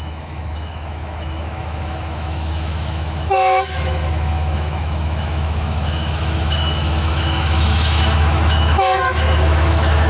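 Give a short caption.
Metrolink diesel locomotive approaching with its engine rumble growing louder, sounding its multi-chime horn in four brief blasts.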